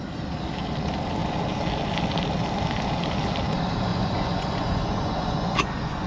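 Metal cooking-pot lid clinking as it is lifted off a small pot on a camp stove, then clinking again a few times as it is set back on near the end, over a steady rushing background noise.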